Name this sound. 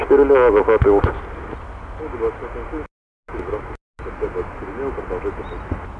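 speech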